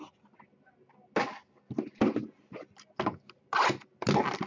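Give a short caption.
Plastic wrapping crinkling and crackling in the hands as sealed trading card boxes are handled and unwrapped, with cardboard boxes scraping and knocking against each other and the table.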